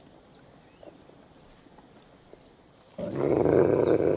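Grey wolf growling loudly for about a second and a half, a warning over food at a carcass; it starts suddenly about three seconds in and cuts off abruptly. Faint birdsong before it.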